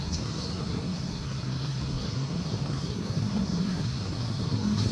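Steady low hum of an idling engine, its pitch holding level throughout.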